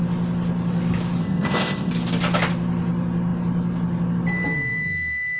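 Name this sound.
microwave oven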